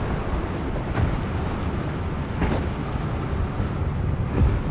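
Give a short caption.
Steady surf and wind noise at a rough inlet, with a few dull thuds as a small outboard center-console boat's hull slams down onto the waves.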